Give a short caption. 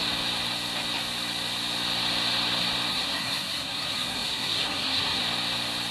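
Steady hiss and electrical hum of an old police dispatch tape recording in a gap between radio transmissions.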